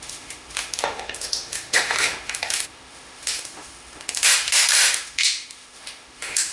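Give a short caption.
Thin plastic lids being peeled off small disposable sauce and pickle cups.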